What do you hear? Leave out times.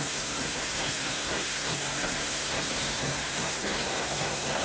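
SECR steam locomotive pulling away with its train.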